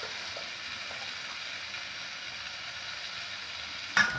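Food sizzling steadily in a frying pan on a gas stove. About four seconds in, a large stainless-steel tray clatters a few times and rings briefly as it is handled.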